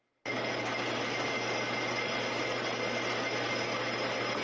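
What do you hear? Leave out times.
Metal lathe turning a steel punch blank: a very faint, steady machine hum with a few fixed tones for most of the time.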